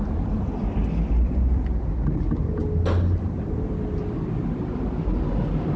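Low wind and handling rumble on a handheld microphone while walking in through a glass entrance door. There is a sharp click about halfway through, a faint steady whine for a couple of seconds after it, and a sharp knock at the end.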